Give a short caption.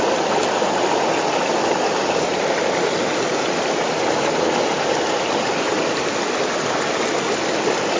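Creek water running steadily over rocks close to the microphone.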